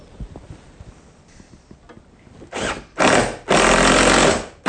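Cordless impact driver driving a lag screw through the garage-door track into the wood frame. It runs in several short bursts over the second half, the longest about a second.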